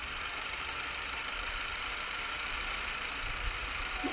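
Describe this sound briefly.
Toy minigun firing.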